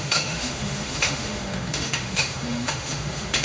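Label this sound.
griddle spatula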